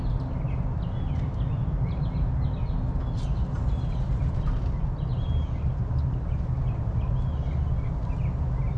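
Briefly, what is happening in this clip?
Small songbirds chirping and calling over and over, short bright notes over a steady low outdoor rumble.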